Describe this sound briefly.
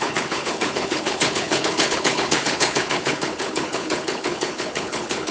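CNY portable embroidery machine stitching a design, its needle bar clattering in a rapid, even rhythm as the hoop carriage steps the fabric along. It is a test stitch-out after repair of a machine that came in completely dead.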